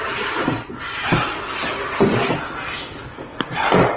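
Scuffing and rustling of a large cardboard box being handled, with scattered soft knocks and a sharp click about three and a half seconds in.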